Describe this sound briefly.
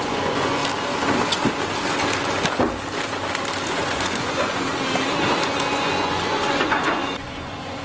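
SANY excavator tearing apart a brick building's roof and wall: crunching and splintering of wood, sheet-metal roofing and brick with many sharp cracks, over the steady drone of the excavator's diesel engine.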